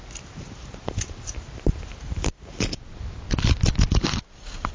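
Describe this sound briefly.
Metal tools and lathe parts being handled while setting up a Craftsman wood lathe.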